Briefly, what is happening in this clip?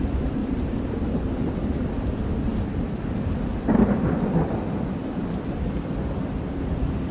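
Steady rain in a storm soundscape.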